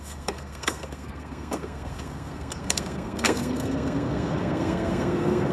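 Sharp metal clicks and clanks of a steel motorcycle center stand being stepped on and the bike rocked up onto it, the loudest clank about three seconds in. Behind them a vehicle's hum swells from about halfway and stays loud.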